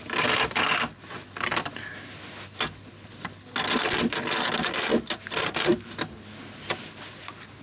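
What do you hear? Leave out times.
Lego plastic parts clicking and clattering in quick runs as the brick-built compactor model is handled. There are three bursts.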